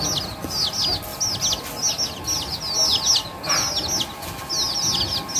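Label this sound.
bird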